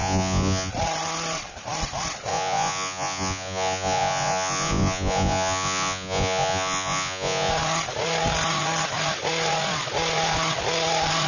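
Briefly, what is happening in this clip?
Petrol long-reach pole hedge trimmer's small two-stroke engine running steadily under load as it cuts a hedge, with brief dips in its note.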